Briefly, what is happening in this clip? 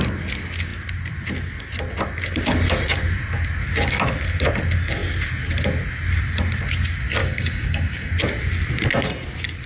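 Needle-nose pliers working at a rusty cotter key in the reel-lift cylinder pin: scattered sharp metal clicks and scrapes.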